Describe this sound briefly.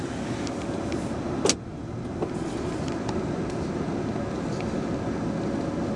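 Car cabin road noise from a moving car.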